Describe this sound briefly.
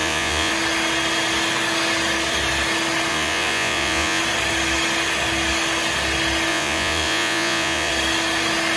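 Rival electric stand mixer running steadily, its twin beaters churning thick cake batter in a spinning stainless steel bowl: a constant motor hum and whir.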